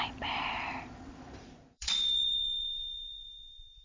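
A soft whispered "shh", then, about two seconds in, a single bright bell-like ding that rings out and fades over about a second and a half.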